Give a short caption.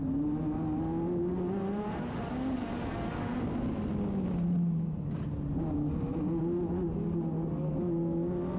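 Onboard sound of a National Hotrod oval race car's engine under racing load.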